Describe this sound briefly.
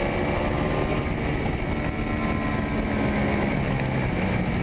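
Race motorcycle engine heard from onboard at full speed, its pitch climbing under acceleration and dropping through shifts and braking into corners, over heavy wind rush on the microphone.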